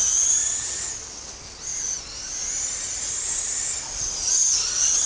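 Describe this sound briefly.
Several radio-controlled Mudboss race cars whining high as they run laps of a clay oval.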